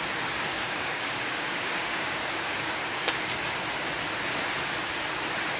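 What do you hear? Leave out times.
A steady, even hiss with a few faint clinks of a spoon and fork against a plate.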